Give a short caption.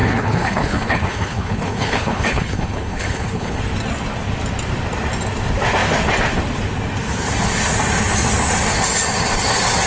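Passenger train running at speed, its wheels clattering over the rail joints.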